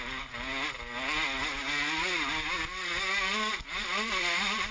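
KTM SX125 motocross bike's two-stroke single-cylinder engine revving hard under load, its pitch rising and falling with the throttle, with a brief drop in engine note about four seconds in.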